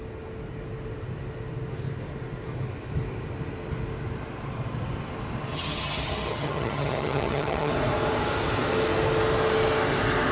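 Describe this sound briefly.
A passenger train running, heard from aboard.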